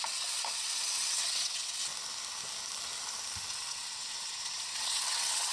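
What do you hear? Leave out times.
Garlic and sliced mushrooms frying in oil in an aluminium Trangia mess tin, a crackling sizzle with frequent pops and the scrape of a wooden spatula.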